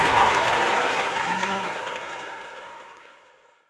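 Audience applauding, with a faint held tone in the first second or so; the applause fades steadily out over the last two seconds.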